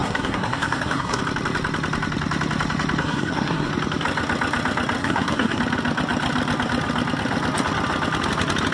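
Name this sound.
tractor engine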